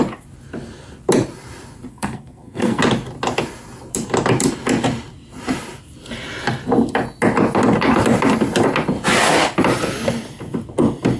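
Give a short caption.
Ratchet wrench clicking in short runs on the bolts of a car's bonnet strut mount, mixed with clinks and knocks of metal tools and parts being handled.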